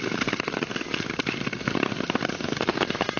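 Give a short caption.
Ice-skate blades gliding and scraping over natural ice, a steady hiss with a fine crackle.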